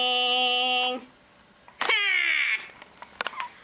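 A voice singing in a put-on dummy voice holds one long note that stops about a second in. After a pause comes a short, high cry that slides down in pitch, then a few faint knocks.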